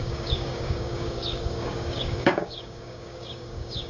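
A plastic test-kit comparator cell set down with a single sharp knock on a wooden table about halfway through, after being swirled between reagent drops. Short high chirps, each falling in pitch, repeat every half second to a second throughout.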